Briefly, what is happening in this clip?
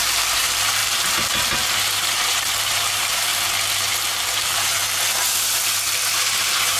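Diced vegetables and chopped tomatoes sizzling in an enamelled cast-iron cocotte while a spatula stirs and scrapes through them.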